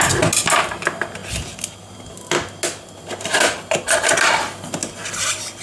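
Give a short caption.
Hands handling a cardboard smartwatch box and its inner tray.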